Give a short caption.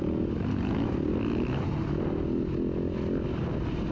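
Trail dirt bike engine running under way, close to a helmet-mounted camera, its note rising and falling as the throttle is worked over rough dirt track.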